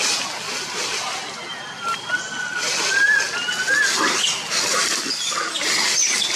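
Long-tailed macaques calling in short, harsh bursts, typical of an adult's open-mouth threat. A thin, wavering squeal runs from about one and a half to three and a half seconds in.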